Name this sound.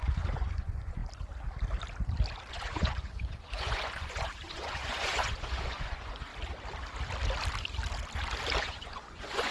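lake waves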